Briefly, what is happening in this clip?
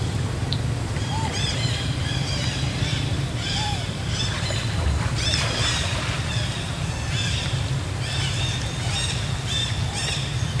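Outdoor ambience of birds chirping: short high calls repeated many times over a steady low rumble.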